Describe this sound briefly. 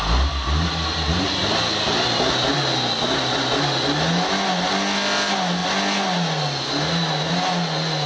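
Older Mercedes-Benz Vito turbo-diesel van heard at its aftermarket exhaust tailpipe. It starts on a deep low rumble.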